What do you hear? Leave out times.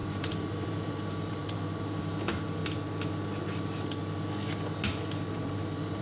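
Steady kitchen hum.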